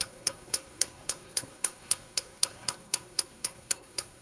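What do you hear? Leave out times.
A bicycle's freewheel ratchet clicks as the rear wheel coasts and spins down.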